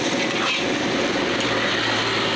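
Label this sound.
wok spatula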